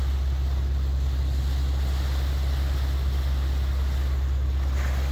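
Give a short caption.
A boat under way: its engine running with a steady low drone beneath the rushing, splashing water of the bow wave, with wind on the microphone.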